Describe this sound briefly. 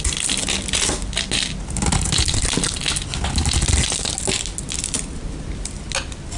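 Dry, hard soap being cut and carved with a knife, crunching and crackling in short, irregular strokes with brief pauses between them.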